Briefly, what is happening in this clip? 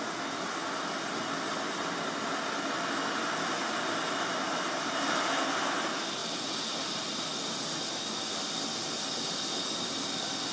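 Medical helicopter's turbine engines running with the main rotor turning on the helipad before liftoff: a steady turbine whine over rushing rotor noise.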